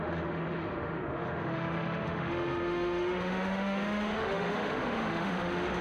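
Race car engine heard from inside the stripped cabin, running hard under load: its note climbs steadily, then falls away about four and a half seconds in before picking up again.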